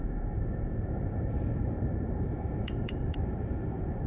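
A low, steady rumble, with three quick, sharp clicks close together near the end.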